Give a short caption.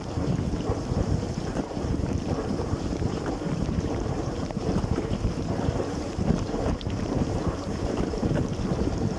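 Running LG dishwasher heard from inside the tub during the wash: water jets from the spray arms hiss and splash steadily against the dishes, racks and walls, over a low rumble.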